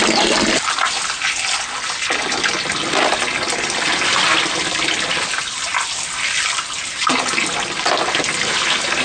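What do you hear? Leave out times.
Water pouring from a bamboo pipe into an aluminium basin and splashing as hands scrub mussels in it, with a few low thumps.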